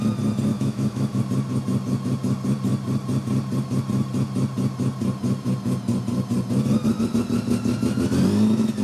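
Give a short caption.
Mazda 13B bridgeport-ported rotary engine.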